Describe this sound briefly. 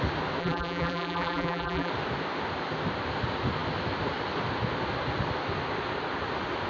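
Steady background hiss, with faint scattered taps of chalk drawing stars on a blackboard.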